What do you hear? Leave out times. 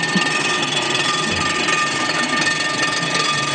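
Blockmaster 85B resurfacing machine's rotating cutter head milling the deck of a cast iron AMC 258 engine block on a light two-thousandths finishing pass at slowed feed: a steady cutting hiss with several constant whining tones.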